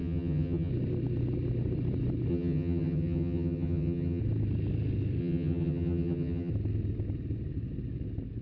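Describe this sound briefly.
A 2004 Honda Recon ATV's single-cylinder engine running steadily under throttle while the quad is ridden along a dirt trail.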